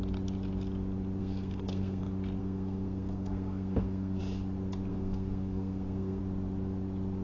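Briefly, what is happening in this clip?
Typing on a computer keyboard: irregular runs of keystrokes with short pauses, over a steady low hum.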